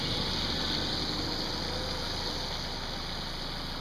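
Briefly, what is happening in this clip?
Vehicle engine idling steadily, a low even hum.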